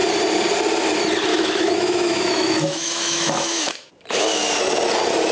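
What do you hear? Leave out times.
ES Industrial LH216K cordless drill boring through plywood with a 20 mm spade bit in drilling mode.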